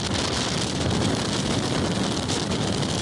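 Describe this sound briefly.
Xpress bass boat running at speed across the lake: a steady, loud rush of wind buffeting the microphone over the outboard motor and the hull on the water.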